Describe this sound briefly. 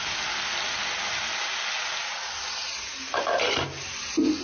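Broccoli, mushrooms and peppers sizzling in a frying pan and being stirred with a spatula.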